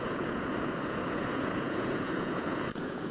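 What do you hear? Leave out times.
Screw-on gas canister camping stove burning under a pot of sauce, a steady hiss of the flame.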